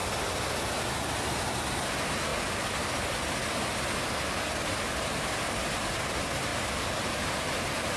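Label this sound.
rushing noise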